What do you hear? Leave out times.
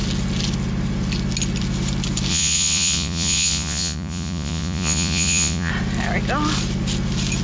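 Heavy chain links jangling and clinking as the chain is handled and wrapped around shrub stems, over the steady hum of an idling engine.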